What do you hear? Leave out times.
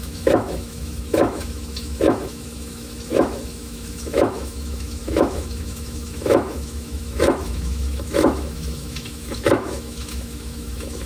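Knife chopping down onto a cutting board: a few scattered knocks.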